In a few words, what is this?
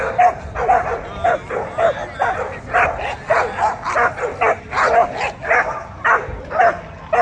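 dog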